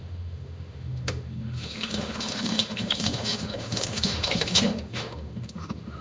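Water running from a tap into a sink as hands are rinsed. It starts about one and a half seconds in and is shut off a little over three seconds later.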